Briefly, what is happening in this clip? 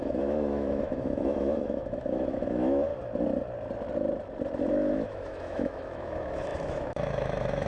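Enduro motorcycle engine being ridden hard off-road, its pitch rising and falling again and again with the throttle, with occasional knocks.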